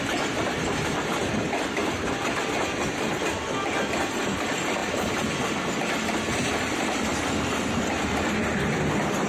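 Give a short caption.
Passenger train coaches passing close by, their steel wheels clattering over the rail joints in a continuous clickety-clack.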